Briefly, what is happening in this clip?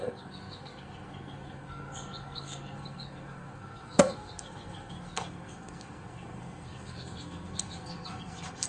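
Ball play with a Weimaraner.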